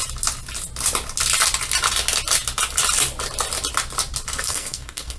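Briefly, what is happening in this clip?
A Pokémon trading card booster pack's foil wrapper being crinkled and torn open by hand.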